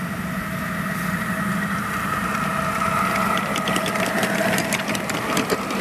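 A small engine idling steadily with an even hum, joined by a run of light clicks from about three and a half seconds in.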